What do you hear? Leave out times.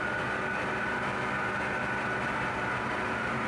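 Micro-hydro turbine and generator running steadily: a constant loud mechanical din with a steady high whine and a lower hum that do not change.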